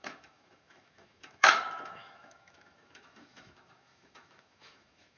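Wire bird cage being handled, with light clicks and ticks of parts against the bars. A little under one and a half seconds in comes one sharp metallic clank that rings on for about a second as it fades.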